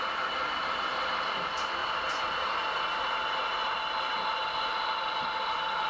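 Model diesel locomotive running past on the layout: a steady mechanical hum with a fixed high whine.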